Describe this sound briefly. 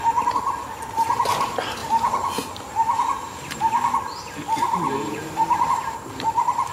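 A bird's call.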